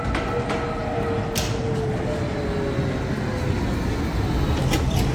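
Small electric bus passing close, its motor whining steadily and sinking slightly in pitch as it goes by. A few sharp clicks or knocks sound about one and a half seconds in, around five seconds in and near the end, the last one the loudest.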